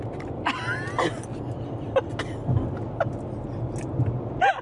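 Steady road and engine noise inside a moving car's cabin, with short bursts of laughter about a second in and again near the end, and a few faint sharp ticks in between.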